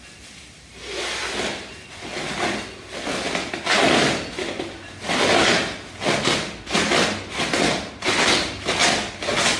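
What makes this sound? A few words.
blowing breath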